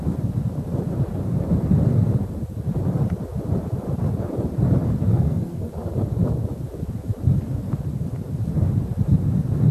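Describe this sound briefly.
Wind buffeting the camcorder microphone: a continuous low rumble that swells and falls.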